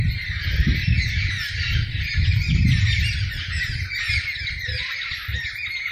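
Many small birds chirping and twittering at once in a dense, faint chorus, over a low, uneven rumble on the microphone.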